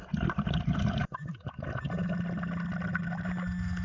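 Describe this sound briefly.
Underwater sound picked up by a diver's camera on a lake bottom: gurgling and bubbling with a low hum that comes and goes, broken by many sharp clicks and knocks from handling.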